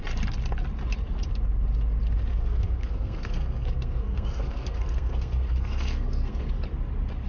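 Steady low rumble of a car cabin, with scattered small clicks and crinkles of chewing and a paper burger wrapper.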